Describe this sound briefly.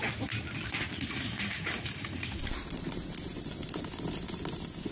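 Dry leaves and twigs burning in a clay mud stove, crackling with many small sharp pops.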